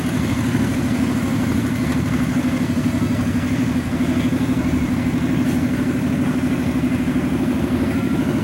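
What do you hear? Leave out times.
Cruiser motorcycle engine idling steadily.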